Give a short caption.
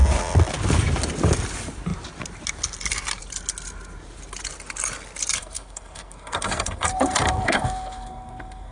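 Car keys jangling, with handling clicks and a few sharp knocks.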